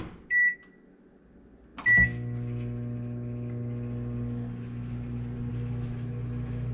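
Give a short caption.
Microwave oven in use.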